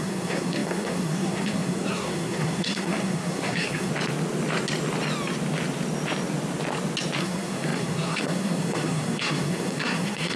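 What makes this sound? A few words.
animal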